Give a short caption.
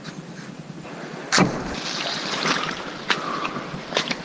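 A knife cutting and scraping a fish over a bucket.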